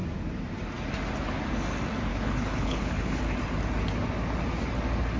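Strong wind buffeting the microphone: a heavy low rumble that swells about one and a half seconds in and is strongest around four and a half seconds in.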